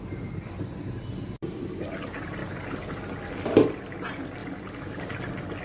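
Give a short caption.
Metal spatula stirring a thick bottle gourd and chicken curry in an iron karahi, scraping and knocking against the pan.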